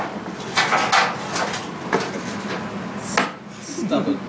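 A handful of sharp knocks and clatters as dishes and utensils are set down and moved on a wooden table, over low room noise.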